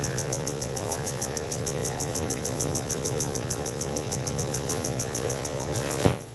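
Homemade microwave-transformer pulse motor running, its magnet rotor spinning past the coil with a fast, even pulsing of about seven beats a second. A sharp click comes near the end, after which the sound is much quieter.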